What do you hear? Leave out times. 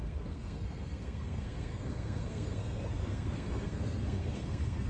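Freight train cars rolling past on the track: a loud, steady rumble of steel wheels on rail, with some clatter from the wheels.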